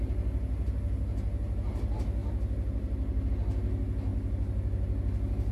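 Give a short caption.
Inside the cab of an EMD GT46PAC (WDP4) diesel-electric locomotive under way: the 16-cylinder 710 diesel engine's steady low drone.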